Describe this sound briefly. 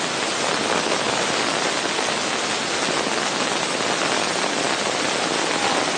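A steady, even rushing noise.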